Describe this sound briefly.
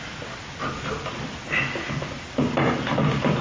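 Homemade wooden bar clamp being worked by hand.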